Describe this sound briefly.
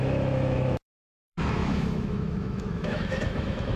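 Royal Enfield Meteor 350's single-cylinder engine running on the move, its pitch rising and falling with the throttle and gear changes.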